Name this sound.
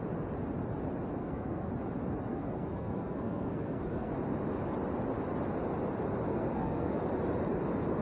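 rushing noise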